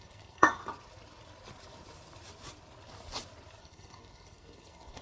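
Light handling noise in a stainless steel pot as a gloved hand sets a hot pepper on top of a stew: a sharp click about half a second in, then a few faint taps and rustles, with another click just after the middle.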